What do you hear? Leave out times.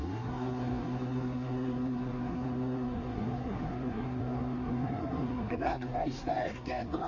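Sea-Doo personal watercraft engine running steadily under way, with wind and water rush on the microphone.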